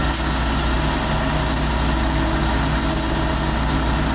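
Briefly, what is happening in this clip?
Engine of a Tuckerbilt T630 concrete buggy idling steadily.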